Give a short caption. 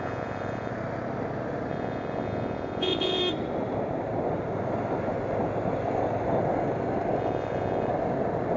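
Motorcycle riding at low city speed, its engine a steady low hum under wind rushing over the microphone.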